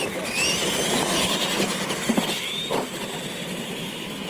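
Electric motors and gears of R/C monster trucks whining as they accelerate, the pitch rising through the first couple of seconds, over the noise of tyres on loose dirt. A couple of short knocks come a little past the middle.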